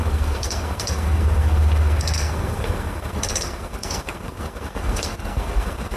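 Computer mouse clicking: a scattering of short sharp clicks, some in quick pairs, over a steady low hum.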